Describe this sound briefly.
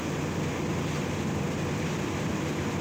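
A ship's engine running steadily underway, a low even drone, with a rush of wind and sea water over it.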